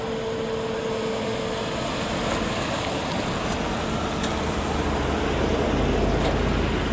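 Minivan taxi driving up and pulling in: a steady engine and tyre rumble that grows louder and deeper toward the end. A steady hum fades out about two and a half seconds in.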